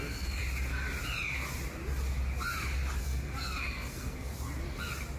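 Birds calling repeatedly, short harsh calls one or two a second, several overlapping, over a steady low rumble.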